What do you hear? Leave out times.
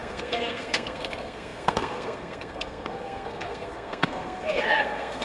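Tennis ball being hit by rackets and bouncing on a hard court during a rally.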